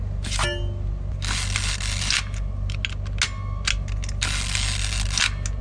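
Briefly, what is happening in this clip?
Hasselblad 905 SWC camera mechanisms being worked by hand.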